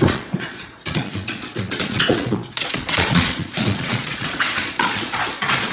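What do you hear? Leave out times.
A dog on wooden stairs: quick, irregular clattering of its paws on the treads, mixed with dog vocal sounds.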